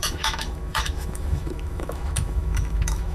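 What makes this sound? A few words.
kitchen utensils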